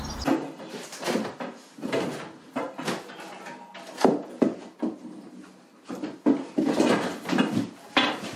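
Irregular knocks, bumps and rustles in a small room, the sounds of someone moving about and handling things, with a few sharper knocks among them.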